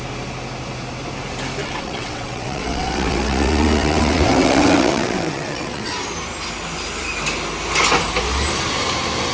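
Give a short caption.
Isuzu side-loader garbage truck running.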